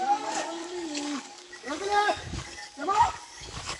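A person's voice in three drawn-out phrases that rise and fall in pitch, with low rumbles beneath.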